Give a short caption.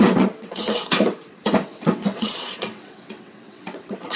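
Box wrench cranking a nut down a draw bolt that pulls a pipe coupling through a stainless steel keg wall to form a dimple.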